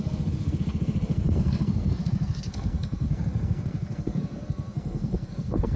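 Low engine rumble of a loaded sugarcane truck labouring along a muddy dirt track, with a motorcycle coming up close near the end.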